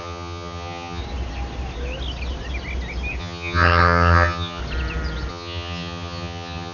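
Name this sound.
sheep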